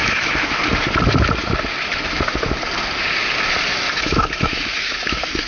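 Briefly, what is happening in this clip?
Mountain bike running fast down a dry dirt trail: tyres crunching on loose dirt, with the bike's chain and frame rattling and knocking over bumps, under a steady rush of wind noise on the helmet-mounted camera.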